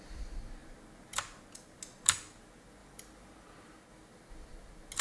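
A few faint clicks of a computer mouse and keyboard, a sharp one about a second in, another about two seconds in and a couple more near the end, with soft low bumps in between.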